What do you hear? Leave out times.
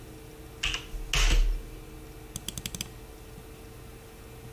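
Keystrokes on a computer keyboard, scattered clicks as a command is typed.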